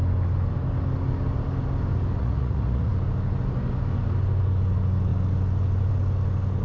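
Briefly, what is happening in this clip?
Semi truck's diesel engine idling: a steady low rumble that shifts a little in pitch and level.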